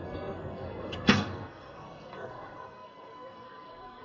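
Recurve bow shot: the bowstring snaps once, sharply, as the arrow is loosed just over a second in, with a faint click just before the release.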